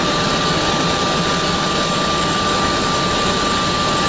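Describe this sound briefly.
Cockpit noise of an NH90 (Hkp 14) helicopter running: a steady loud roar of turbine engines and rotor.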